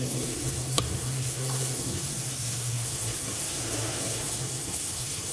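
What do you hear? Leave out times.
Chopped onion sizzling in a little hot oil in a pan: a steady frying hiss with an occasional small crackle, over a steady low hum.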